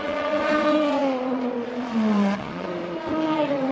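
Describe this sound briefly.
Racing engines, the Peugeot 9X8's 2.6-litre twin-turbo V6 among them, passing at speed in several passes.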